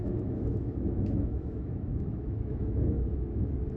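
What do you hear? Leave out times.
Siemens Nexas electric suburban train heard from inside the carriage while running at speed: a steady low rumble of wheels on the rails.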